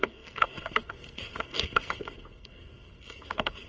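Irregular sharp clicks and clacks in three quick clusters: about a second in, near two seconds, and again near the end.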